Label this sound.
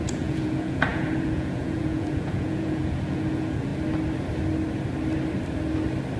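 ventilation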